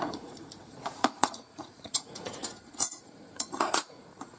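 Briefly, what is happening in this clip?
Irregular metallic clicks and clinks from a Stanley 99E utility knife's zinc die-cast handle halves and its blade being handled. One half is set down and the blade is worked out of the other.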